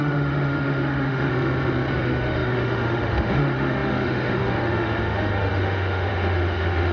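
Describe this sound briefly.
Kawasaki 400cc race bike's engine heard from an onboard camera, ridden at low speed on part throttle.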